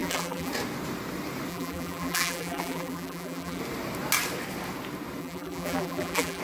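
A spatula stirring a large metal paella pan of simmering rice, scraping and knocking against the pan with about six sharp clacks at irregular intervals, over a steady rushing background noise.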